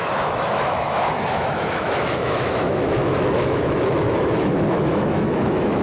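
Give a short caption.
Tupolev Tu-144 supersonic airliner's four jet engines roaring on landing approach and runway roll-out.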